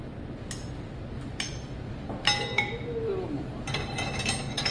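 Metal hand tools clinking and ringing against metal parts on a workbench: a few separate clinks, the loudest about halfway through, then a quick cluster of clinks near the end.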